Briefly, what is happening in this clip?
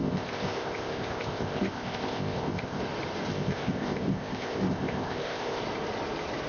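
A locomotive-hauled passenger train's coaches rolling past, wheels running continuously on the rails with some clatter.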